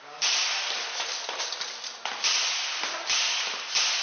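Airsoft guns firing single shots: a run of sharp cracks, about four loud ones and several smaller ones, each trailing off in echo from a large hall.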